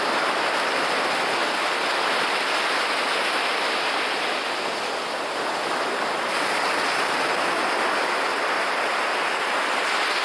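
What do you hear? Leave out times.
Small ocean waves breaking and washing up a sandy beach.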